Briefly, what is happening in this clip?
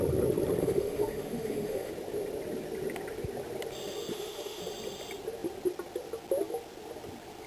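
Scuba divers breathing through regulators underwater.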